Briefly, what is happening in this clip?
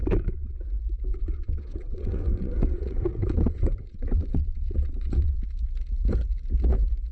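Water sloshing and gurgling around a diver's camera in the sea, under a steady low rumble, with irregular sharp knocks from the diver's movements and spear handling.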